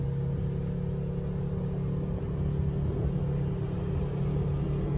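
Polaris RZR side-by-side's engine running steadily on the move, a low hum with a fainter higher tone above it; it grows a little louder about halfway through.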